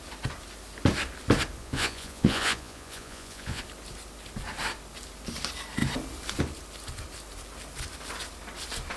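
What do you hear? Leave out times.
Stainless steel bench scrapers knocking and scraping on a silicone baking mat while crumbly scone dough is gathered and pressed into a block, with soft pats from gloved hands on the dough.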